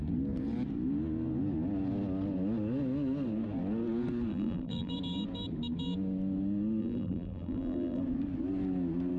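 Dirt bike engine under throttle on a hill climb, its revs rising and falling constantly. A brief high-pitched whine cuts in about four and a half seconds in and lasts just over a second.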